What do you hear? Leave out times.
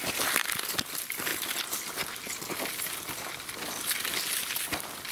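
Dry leaves and twigs crackling and crunching as a toy car is pushed by hand across the forest floor, with a dense, irregular run of small clicks.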